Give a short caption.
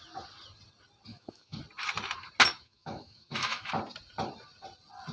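Small steel nuts being handled and threaded by hand onto the crankcase-cover studs of a Honda CD-70 engine.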